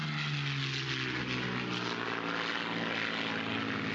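Aircraft passing close by: a steady rush of engine noise with a low hum that drops slowly in pitch over the first two seconds.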